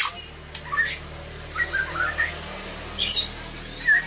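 White-rumped shama singing in broken phrases: a loud downward-sweeping note at the start, then softer scattered chirps and a short harsh note about three seconds in. A faint low steady hum runs underneath.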